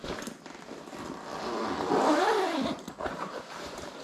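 Zipper on a long tripod carry bag being pulled open, one drawn-out rasp about halfway through that rises and falls in pitch, with light handling clicks around it.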